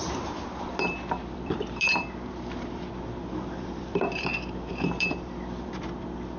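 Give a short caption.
Scones set one after another into a glass jar, each a light clink with a short glassy ring.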